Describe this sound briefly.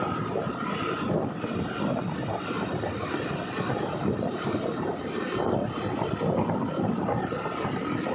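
Steady running noise of a moving road vehicle: the engine running with road and air rush, and a faint steady whine on top.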